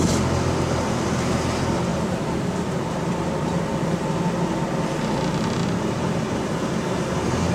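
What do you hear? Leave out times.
Interior of a Volvo double-decker bus on the move, heard from the lower deck: a steady engine hum and cabin rumble.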